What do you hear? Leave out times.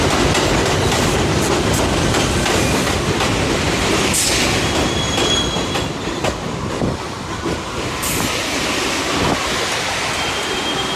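A New York City Subway 1 train of R62A cars pulling into an elevated station.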